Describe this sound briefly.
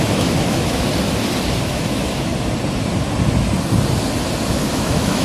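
Steady rushing noise of ocean surf and wind, with wind fluttering on the phone's microphone.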